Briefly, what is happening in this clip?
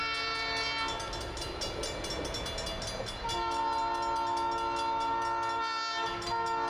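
Railroad crossing warning bell ringing rapidly and continuously. Over it, the horn of the approaching train's lead locomotive, NVRR 52 (a 65-ton locomotive), sounds four blasts for the crossing, getting louder, with the last two long and nearly back to back.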